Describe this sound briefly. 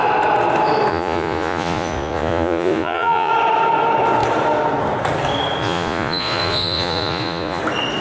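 Table tennis balls clicking off bats and tables in a large, echoing hall where several tables are in play, with people's voices and calls in the background.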